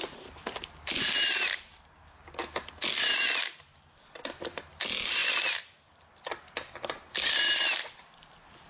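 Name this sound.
power tool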